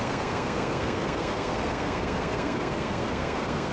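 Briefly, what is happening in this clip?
Ocean surf washing steadily against the rocks at the foot of sea cliffs, with wind buffeting the microphone.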